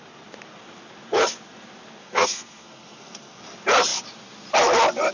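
Dog barking inside a car: three single barks about a second apart, then a quick run of several barks near the end, over the steady hiss of the car wash.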